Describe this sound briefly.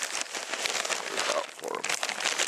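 Hamster food being scattered by hand onto dry gravel and brush.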